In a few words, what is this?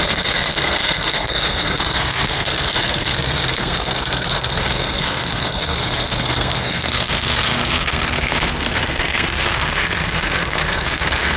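welder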